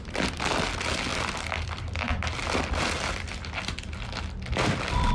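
Plastic Lay's chip packets crinkling and rustling, in a long run of irregular crackles, as they are bitten and tugged open by mouth.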